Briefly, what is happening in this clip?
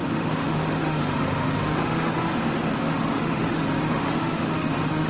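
JCB 3DX backhoe loader's diesel engine running steadily while its backhoe arm digs soil.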